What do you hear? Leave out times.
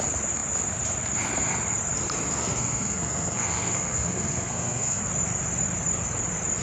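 Insects trilling steadily at a high pitch, with a faint low rumble beneath.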